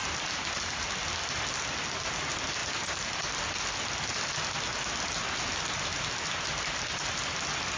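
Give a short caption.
Heavy rain falling steadily on a wooden deck and garden foliage, with water running off the edge of a thatched roof: an even, unbroken hiss dense with the patter of individual drops.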